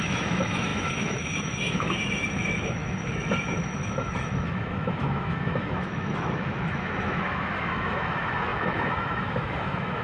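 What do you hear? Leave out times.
Steam-hauled passenger train rolling past.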